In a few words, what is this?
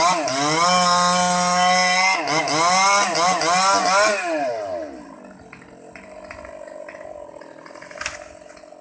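chainsaw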